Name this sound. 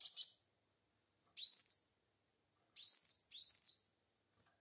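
sunbird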